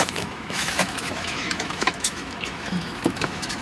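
People eating donuts: scattered chewing and lip-smack clicks, with a short hummed "mm" about three seconds in.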